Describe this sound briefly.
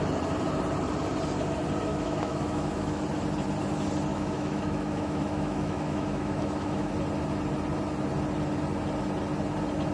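Bosch WAT28490NL front-loading washing machine spinning a load on its 1400 rpm spin-only cycle.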